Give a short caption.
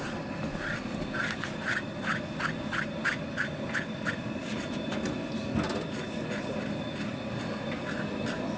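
Metal bell-shaped hog scrapers rasping against a scalded hog's hide in quick repeated strokes, scraping off the hair.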